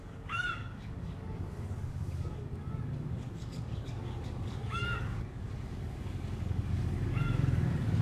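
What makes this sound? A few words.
bird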